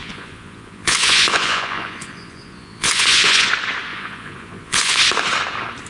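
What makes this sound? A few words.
rifle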